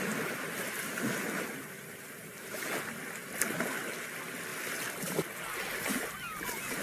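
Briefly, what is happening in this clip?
Sea waves washing, with wind noise on the microphone, rising and falling in irregular surges.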